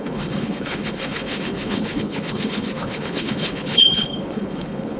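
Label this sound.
toothbrush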